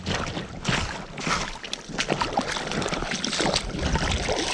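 Shallow stream water splashing and sloshing irregularly around wading feet and a landing net as a hooked brown trout is brought in.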